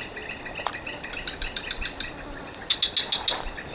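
Insects droning steadily at a high pitch, with repeated short chirps over it and a quick run of ticks about three seconds in.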